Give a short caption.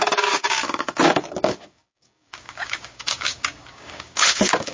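Two spinning Beyblade tops, Storm Pegasus 105RF and Lightning L-Drago 100HF, in a plastic stadium.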